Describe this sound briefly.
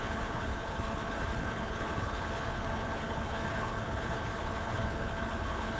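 A steady hum made of several evenly spaced tones over a constant hiss, unchanging in pitch and level throughout.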